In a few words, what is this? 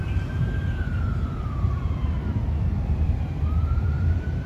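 siren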